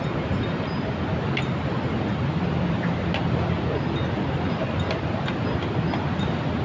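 Steady outdoor wind-and-open-air noise with a handful of sharp metallic clinks, the loudest about one and a half seconds in and again halfway through, and faint distant voices.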